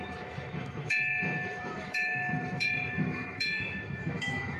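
A hanging metal bell rung over and over, about once a second, each strike ringing on with a clear tone that fades. Crowd chatter underneath.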